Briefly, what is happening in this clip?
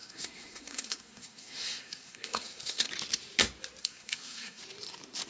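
Plastic wrappers of Bowman Chrome baseball card packs being torn and crinkled, with the cards handled and tapped together.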